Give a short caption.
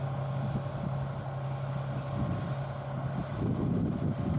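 Deutz-Fahr Agrotron 7250 TTV tractor's six-cylinder diesel running steadily under ploughing load, pulling a four-furrow mounted plough and growing slowly louder as it comes closer.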